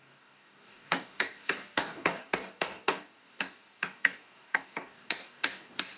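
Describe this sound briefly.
Hammer blows driving glued round-log joints of a furniture frame home through a wooden block.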